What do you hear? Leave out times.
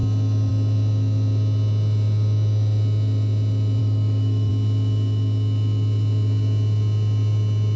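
Jet airliner cabin noise in flight: a steady engine drone with a strong low hum and several faint steady higher tones over a noisy rush.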